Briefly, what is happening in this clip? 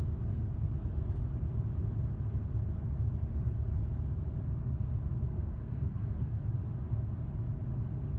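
Steady low rumble of a car cruising at highway speed, heard inside the cabin: tyre and engine noise.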